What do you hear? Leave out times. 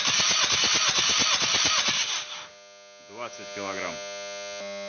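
Starter motor cranking a VW 2.0-litre 16-valve CFF turbodiesel for a compression test on cylinder one.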